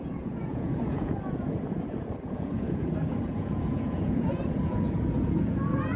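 Tram running along its rails, heard from inside the car: a steady low rumble, with a faint thin whine in the second half.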